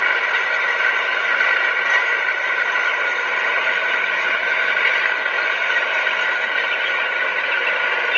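Diesel engine of a Komatsu bulldozer running steadily, with a high whining tone over it.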